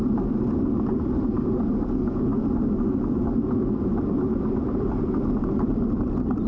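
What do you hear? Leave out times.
Loud, steady rush and rumble of wind buffeting a camera microphone on a moving bicycle, with no distinct events.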